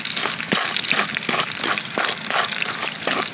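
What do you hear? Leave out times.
Food sizzling in a pan while a wooden spatula stirs it.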